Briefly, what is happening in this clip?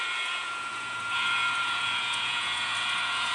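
HO scale model freight train running on its track: a steady high motor whine over the rolling rattle of wheels on the rails.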